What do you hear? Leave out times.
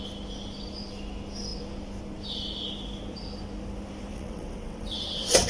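Marker squeaking on a whiteboard in short, irregular strokes.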